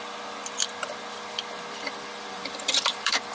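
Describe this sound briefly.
Chef's knife chopping bell peppers on a plastic cutting board: sharp, irregularly spaced knocks of the blade striking the board, some in quick runs of two or three, over a faint steady hum.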